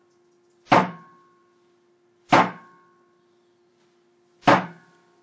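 Three sharp impacts on a 500 kg load cell for an impact-force test, roughly a second and a half to two seconds apart, each followed by a short metallic ring that dies away.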